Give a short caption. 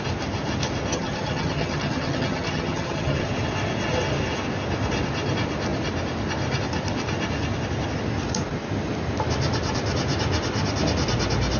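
Red coloured pencil scratching steadily on paper in rapid shading strokes as an area is filled in. A few brief sharp ticks stand out.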